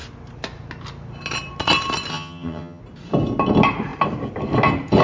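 Metal-on-metal clinks and knocks with short ringing tones as a brake rotor is fitted over the wheel hub and the caliper bracket is set against it, in three clusters.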